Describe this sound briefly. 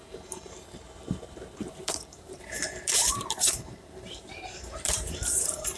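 Pokémon trading cards being handled and flipped through.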